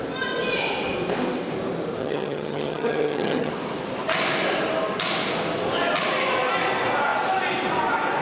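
Voices calling out from around a boxing ring, with about three sharp thuds of boxing gloves landing in the middle of the exchange.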